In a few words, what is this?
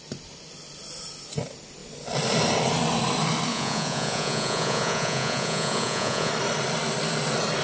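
gas torch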